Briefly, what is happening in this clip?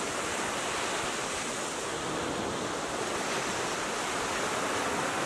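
Small sea waves breaking and washing up a sandy beach.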